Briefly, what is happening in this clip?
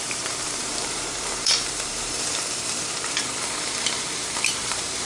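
Chopped onion, bell pepper and garlic frying in olive oil in a skillet: a faint steady sizzle with a few short crackles.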